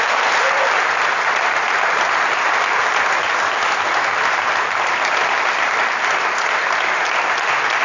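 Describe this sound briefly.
Studio audience applauding.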